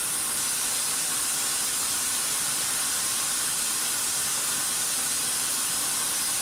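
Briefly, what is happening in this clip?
Bathroom faucet running steadily into a sink, a constant hiss of falling water, while a wet makeup sponge is squeezed and worked under the stream.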